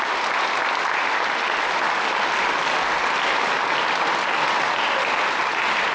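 A large audience applauding: many people clapping steadily together.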